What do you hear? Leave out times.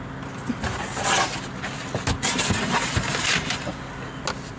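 Rustling and a few sharp clicks and knocks from someone moving about inside a parked car, over a low steady hum.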